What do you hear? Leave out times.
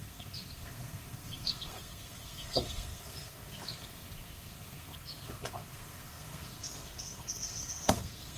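Wooden rafter knocking against the timber wall frame as it is lifted and set into place: a few sharp knocks.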